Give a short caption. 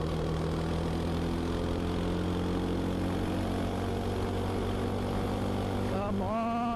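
Go-kart engine heard onboard, its note falling and rising as the revs change through the corners.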